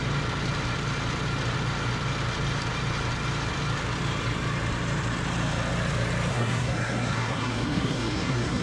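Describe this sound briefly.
Small engines running steadily, belt-driving a PE-100x150 jaw crusher and a chain mill as crushed ore is fed through and milled to dust.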